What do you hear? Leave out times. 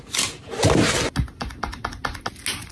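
Diamond-painting sounds.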